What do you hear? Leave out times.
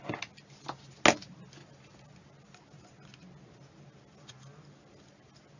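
Scattered clicks and knocks of handling: a tennis racket frame and small tools being moved about and set down on a cutting mat.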